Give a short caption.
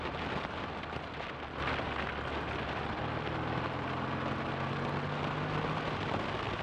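BSA A65 Thunderbolt's 650 cc parallel-twin engine running on the move, its note rising several times as it pulls up through the revs, under a heavy rush of wind on the handlebar-mounted camera.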